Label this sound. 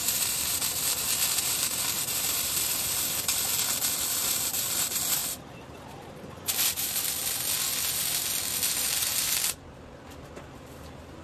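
welder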